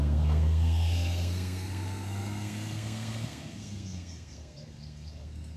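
Low engine hum of a passing motor vehicle, loudest about half a second in, then fading and gone about three and a half seconds in.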